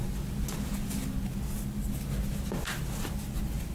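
Hands handling a bare foot and a paper towel during a chiropractic foot and toe adjustment: soft rustling with a few small clicks, the sharpest a little under three seconds in, over a faint steady hum.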